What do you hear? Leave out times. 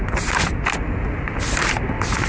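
Paper pages of a notebook being turned and handled: a run of short, crisp rustles at an uneven pace.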